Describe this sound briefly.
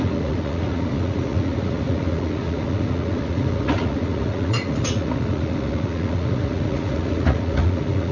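Steady low rumble of a lidded wok steaming over a lit gas burner, water boiling under the lid. A few sharp clicks come late on.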